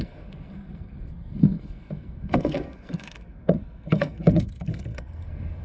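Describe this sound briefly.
A run of irregular hard knocks and clunks as fishing rods and reels are handled and set into the plastic rod holders of a sit-on-top kayak.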